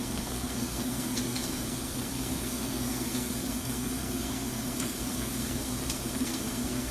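Shrimp and mushrooms sizzling and simmering in a frying pan: a steady soft hiss with a few faint pops here and there, over a steady low hum.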